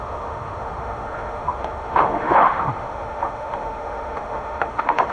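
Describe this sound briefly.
Water sloshing and splashing as a mesh shrimp trap is lifted and moved through shallow water.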